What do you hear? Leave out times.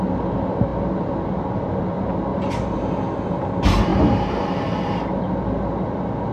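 Interior noise of a Long Island Rail Road M7 electric railcar heard from inside its restroom: a steady train rumble with a few short hisses.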